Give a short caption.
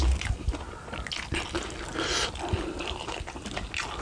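Wet chewing and biting on a boiled beef foot and its gelatinous tendon.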